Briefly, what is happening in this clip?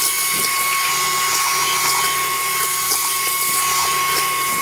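Shop vacuum running with a steady high whine, its hose and crevice nozzle sucking up loose rust and grime; the pitch wavers briefly a few times as the nozzle is pushed into tight spots.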